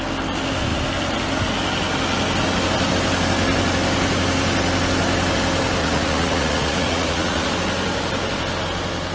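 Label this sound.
diesel engine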